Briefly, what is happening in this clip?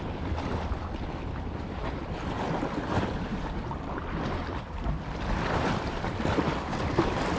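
Sea water lapping and splashing around a kayak close to rocky cliffs, with wind noise on the microphone.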